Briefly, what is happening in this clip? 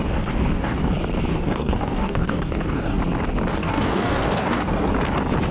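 Wind rushing over the microphone and a motorcycle engine running, heard from the moving bike. The noise is steady throughout.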